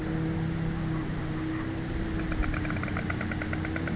Haki village - (binaural) car radio, grass trimmer and white stork
morning soundscape near a South-Estonian country house (binaural)